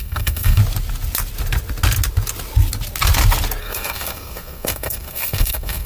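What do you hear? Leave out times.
Hands handling a laptop keyboard in its plastic palmrest frame with a thin metal backplate: irregular sharp clicks, taps and light rattles with some rustling.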